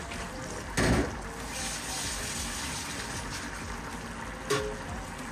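Tomato curry sauce thinned with water, bubbling at a boil in a pot, making a steady bubbling hiss. Two sharp clicks cut through it, a loud one about a second in and a smaller one near the end.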